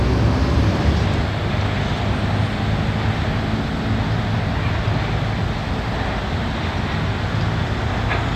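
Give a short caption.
V8 engine of a Daytona Eliminator 33 powerboat idling at rest, running steadily with a low, even note from its transom exhausts.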